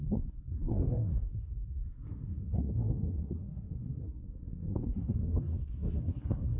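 Wind noise on the microphone, a steady low rumble, with footsteps tramping through rough, tussocky moorland grass.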